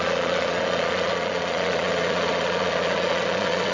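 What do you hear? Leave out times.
Minneapolis-Moline tractor engine idling steadily.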